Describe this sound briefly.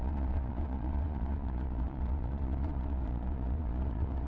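Rocket Lab Archimedes methane–liquid-oxygen rocket engine in a hot-fire test.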